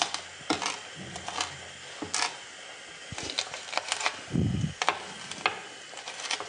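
Fresh ginger and green chillies being crushed by pounding with a heavy round object on a board: a run of irregular sharp knocks and taps, with one heavier thud a little past the middle and another at the end.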